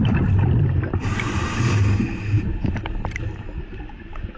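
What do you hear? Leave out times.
Scuba diver breathing through a regulator underwater: each inhale is a short hiss and each exhale a long rush of bubbles, about three slow breaths.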